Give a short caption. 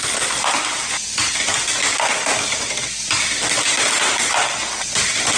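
Plastic VEX IQ Slapshot discs being fired by a robot's roller shooter and clattering and bouncing onto the field tiles: a quick, irregular run of sharp clicks and knocks.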